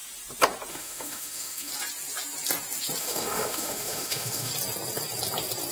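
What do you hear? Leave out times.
Engine coolant pouring from an opened radiator hose connection and splashing onto a concrete floor.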